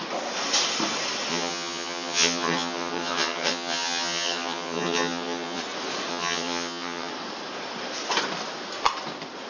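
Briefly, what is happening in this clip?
Car-factory assembly-line noise: a steady mechanical hum broken by frequent metallic clanks and knocks and short hissing bursts from tools at the line.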